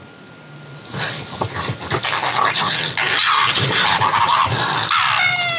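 A badger and raccoon dogs fighting: harsh, rasping calls with scuffling start about a second in and go on for several seconds. Near the end comes a drawn-out whining cry that drops slightly in pitch and then holds steady.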